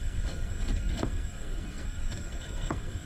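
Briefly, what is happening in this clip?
Hand chisel paring hardwood dovetail pins, the blade scraping and cutting thin shavings, with about six sharp clicks spread irregularly as it bites and lifts. A steady low rumble and a faint high-pitched whine run underneath.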